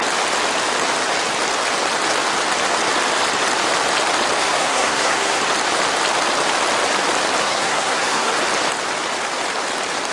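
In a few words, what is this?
crowd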